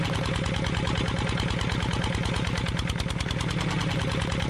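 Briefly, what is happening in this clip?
Miniature model diesel engine starting up and settling into a fast, steady, even knocking run as it turns a belt-driven line reel.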